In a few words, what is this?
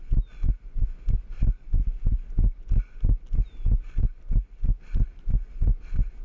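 footsteps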